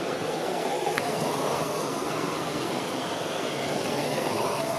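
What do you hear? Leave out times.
A passing motor vehicle.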